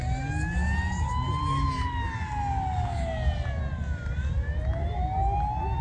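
A siren wailing slowly, its pitch gliding up and down about once every four to five seconds, over a steady low rumble.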